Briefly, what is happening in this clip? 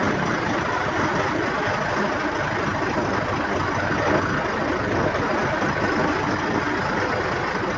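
Heavy diesel engine of a Peterbilt 389 semi tractor idling steadily.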